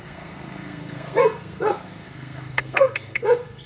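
A dog barking: four short, separate barks, each rising and falling in pitch, the first two about half a second apart and the last two near the end, with a few sharp clicks among the later ones.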